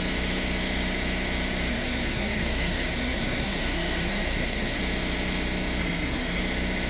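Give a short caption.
Air compressor running steadily with a fast low pulsing, under the hiss of a paint spray gun spraying a car body panel.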